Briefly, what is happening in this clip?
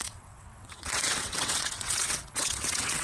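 Plastic instant-noodle wrapper crinkling and dry ramen noodles crunching as they are handled and broken into a cup, in four bouts of crackly rustling with quieter gaps between.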